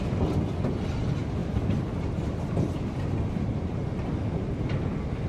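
Loose rock and iron ore pouring down through the unloading hole in a barge's hold: a continuous rumble with frequent clacks and knocks of stone striking stone and metal.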